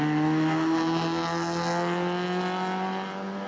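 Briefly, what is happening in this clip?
Mazda 323 rally car's engine driven hard through a tight tyre-marked sprint course.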